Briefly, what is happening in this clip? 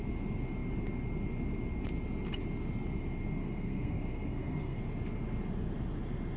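Steady cabin noise of a Boeing 777-300ER airliner: an even low rush and drone of airflow and engines.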